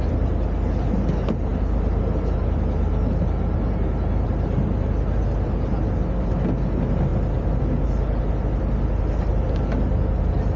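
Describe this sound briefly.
Tour boat's engine running with a steady low drone, heard on board.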